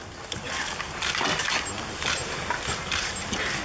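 Press photographers' camera shutters clicking irregularly, several in quick succession, the loudest cluster about one and a half seconds in.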